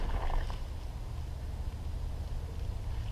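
Low, fluctuating rumble of wind buffeting the microphone, with a few faint ticks right at the start.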